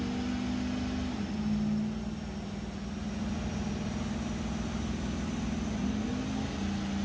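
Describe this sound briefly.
Pickup truck engine running steadily at raised speed on a chassis dynamometer, its pitch holding with small dips and swells rather than climbing as in a full pull.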